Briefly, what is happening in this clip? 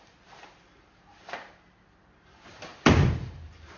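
Barefoot karate kata on a wooden stage floor.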